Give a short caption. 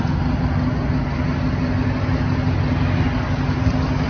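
2012 GMC Sierra pickup's engine idling steadily, heard at the exhaust.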